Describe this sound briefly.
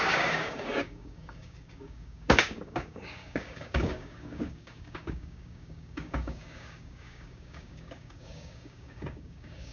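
Hands opening a trading-card blaster box and its packs.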